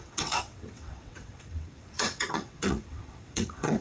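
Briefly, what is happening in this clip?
A 10 mm wrench tightening the nut on the antenna's pipe mounting clamp.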